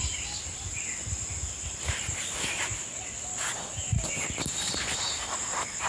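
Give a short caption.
Forest ambience: a steady high-pitched insect drone with repeated short chirping calls of small birds.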